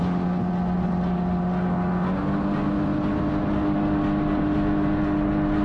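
Jet ski engine running steadily under way, with rushing wind and water; its pitch steps up slightly about two seconds in.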